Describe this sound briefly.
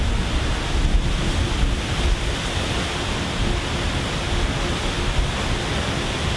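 Steady rushing of white water from river rapids and a waterfall, an even unbroken noise.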